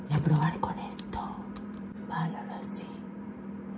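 A woman's soft whispering in a few short murmurs, over a steady low hum.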